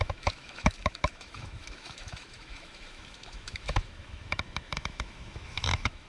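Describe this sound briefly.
A river running steadily over rocks, with a hooked rainbow trout splashing in the shallow water at the bank.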